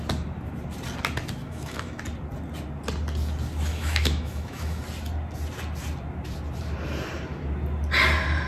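Tarot cards being handled and laid out on a table: faint, scattered clicks and slides of card, with a brief louder rustle near the end.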